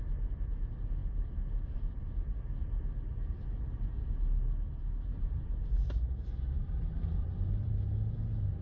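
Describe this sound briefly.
Car engine and road rumble heard from inside the cabin in slow stop-and-go traffic, with a few brief clicks.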